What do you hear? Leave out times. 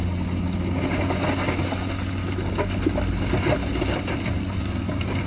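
Heavy diesel earthmoving machinery running steadily, with rock clattering and scraping over the engine noise.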